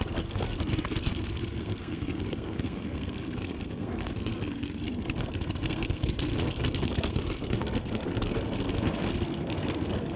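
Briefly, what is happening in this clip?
Mountain bike descending a rough trail: steady rushing wind noise on the camera microphone, with the bike clattering and rattling over the ground.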